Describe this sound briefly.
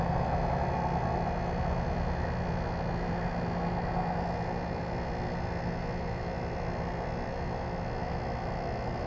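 Lennox Merit Series 3-ton heat pump outdoor unit running.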